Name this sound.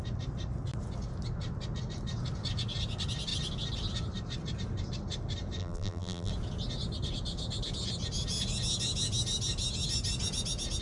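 animal calls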